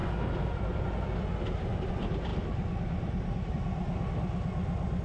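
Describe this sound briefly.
Harley-Davidson Panhead V-twin engine running steadily under way on a freshly adjusted carburettor.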